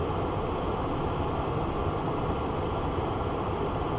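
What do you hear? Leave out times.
Steady cockpit noise of a Cessna Citation Encore jet on final approach with landing flaps set: the even rush of airflow and its twin Pratt & Whitney PW535 turbofans.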